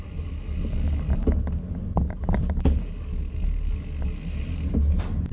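Wind buffeting the microphone over the low rumble of a bicycle rolling along a rough concrete alley, with scattered clicks and knocks as the bike rattles over bumps.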